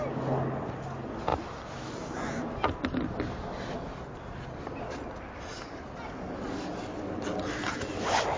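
Distant shouts and voices of footballers on an open pitch, with a few short knocks and a steady low hum underneath.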